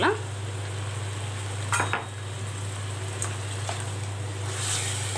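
Chicken pieces frying in a steel kadai: a soft, steady sizzle with a couple of short clicks from the wooden spatula against the pan, over a constant low hum.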